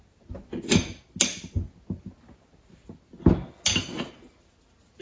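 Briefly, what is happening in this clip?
Many short metal clinks and knocks at irregular spacing as a 5/8 wrench is worked on the pressure relief valve fittings of a Sundstrand Series 15 hydraulic motor, tightening them down.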